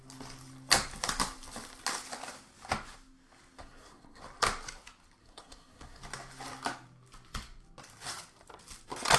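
Cardboard blaster box of hockey cards being handled and torn open by hand: a run of short rustles, scrapes and clicks, the loudest near the end.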